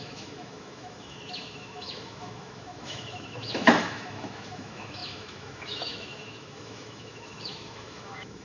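Bird calling again and again over faint background hiss, each call a quick high note followed by a short buzzy trill. A single sharp knock about three and a half seconds in is the loudest sound.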